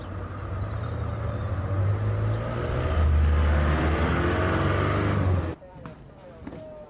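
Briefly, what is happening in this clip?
Road traffic with a van passing close.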